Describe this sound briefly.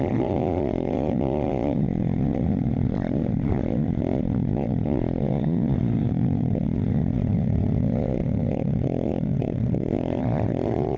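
Pit bike's small single-cylinder four-stroke engine revving up and down continuously while riding over a rough dirt trail, with clattering knocks from the bumps.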